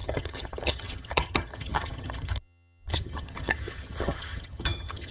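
Close-miked chewing of a mouthful of soft, cheesy lasagna: wet, sticky mouth sounds and small clicks. The sound drops out completely for about half a second midway.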